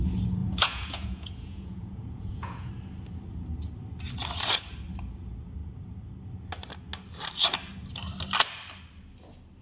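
Tape transport of Deck 1 on a Pioneer CT-W630R cassette deck running with its cassette door open: a low steady hum with scattered clicks and knocks from handling, the hum stopping about eight and a half seconds in.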